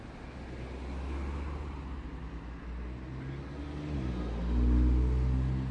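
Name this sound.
car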